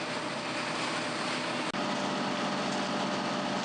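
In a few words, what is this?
truck engine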